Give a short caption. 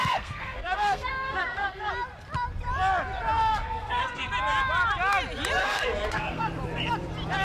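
Footballers and spectators calling and shouting across an outdoor pitch during play, with a few short sharp knocks.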